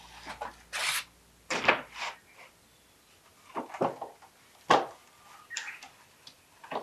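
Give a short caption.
Long wooden boards being shifted and pulled from a leaning stack.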